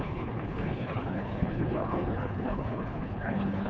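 Indistinct voices of people talking, over a steady low hum.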